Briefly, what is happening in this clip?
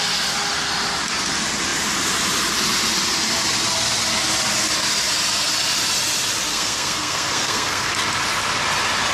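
Aerosol spray-paint can hissing as paint is sprayed onto a concrete wall, over steady road traffic.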